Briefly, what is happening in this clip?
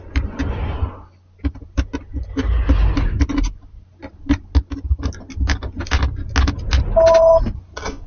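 Irregular sharp clicks and snaps of flush side cutters digging in and levering keyboard rivets out of a MacBook Air's aluminium top case, one after another.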